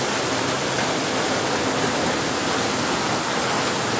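Heavy typhoon rain and fast-flowing floodwater rushing along a street, a steady, even rush of water.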